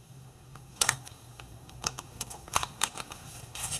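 Square of origami paper being folded in half and creased by hand: faint, short, crisp rustles and clicks at irregular intervals, the strongest about a second in, over a faint steady low hum.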